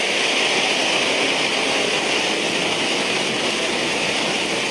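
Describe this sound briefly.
Standard Fireworks low-noise ground fountain hissing steadily as it sprays sparks.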